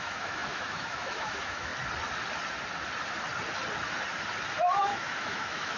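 A small river's water flowing steadily. About four and a half seconds in comes a short pitched call, and near the end a louder one that rises and falls over about half a second.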